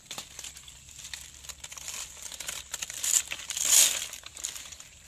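Stiff pineapple leaves rustling and crackling as they brush and scrape past, with the loudest crackling about three and a half seconds in.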